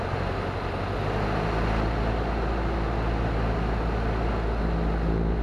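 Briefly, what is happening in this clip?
Cessna 172N's four-cylinder Lycoming engine and propeller running steadily in flight, with a constant rush of wind noise over the airframe.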